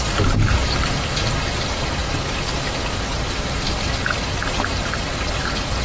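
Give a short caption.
Raccoons moving and tussling on a wooden deck.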